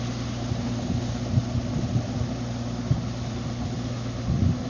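Mahindra 575 XP Plus tractor's four-cylinder diesel engine running steadily under load while driving a rotavator through a flooded field, with a few short low thumps.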